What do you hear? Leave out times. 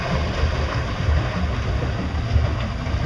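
Homemade pedal-driven paddle-wheel boat going past, its paddle wheel churning the water, with wind buffeting the microphone.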